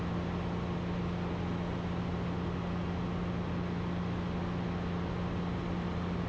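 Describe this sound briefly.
Ikarus C42 light aircraft's engine and propeller droning steadily in flight, heard from the cockpit, with a constant low hum.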